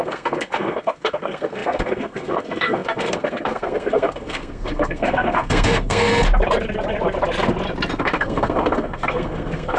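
Workshop noise: irregular metallic clicks and knocks, with a loud knock at the start and two short, louder bursts of noise about five and a half and six and a half seconds in.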